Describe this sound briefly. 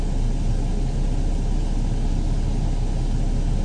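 Steady low rumble of an AC bus on the move, heard from inside the passenger cabin.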